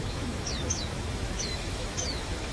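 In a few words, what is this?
songbird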